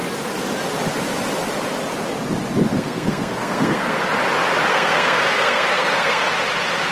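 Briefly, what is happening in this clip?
Ocean surf breaking and washing up a pebble beach.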